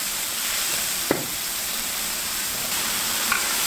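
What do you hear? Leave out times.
Shrimps and cuttlefish sizzling in a large wok as they are stir-fried, with the metal spatula scraping and clicking against the wok now and then.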